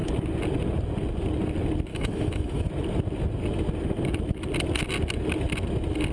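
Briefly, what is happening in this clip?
Steady rumble and wind noise of a bicycle ride picked up on a bike-mounted or rider-worn camera.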